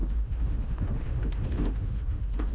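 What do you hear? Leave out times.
Wind buffeting the microphone of a camera on a mountain bike riding a rough trail, with tyre rumble and frequent short rattles and knocks from the bike over rocks.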